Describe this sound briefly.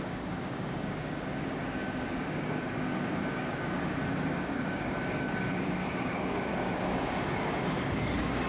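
A train in the station, its engine or motors humming steadily.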